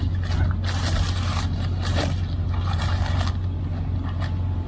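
Paper food wrapper crinkling and rustling in the hands as it is unfolded, in several bursts. Under it runs a steady low hum that stops shortly before the end.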